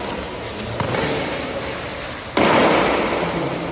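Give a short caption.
Badminton rackets striking the shuttlecock in a rally.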